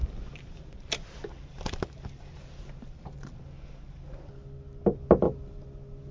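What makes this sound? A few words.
boat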